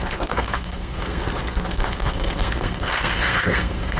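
Sheets of paper rustling and crinkling as a cut piece of patterned paper is handled and lifted from the page, with small taps and clicks; a louder rustle comes about three seconds in.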